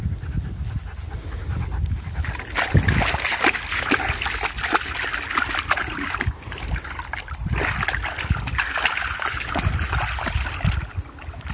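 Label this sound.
dog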